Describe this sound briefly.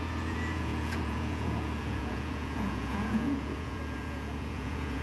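Lorry engine running a truck-mounted hydraulic loader crane as it unloads concrete blocks.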